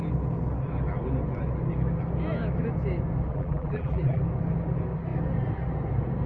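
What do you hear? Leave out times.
Ferry engine running under way.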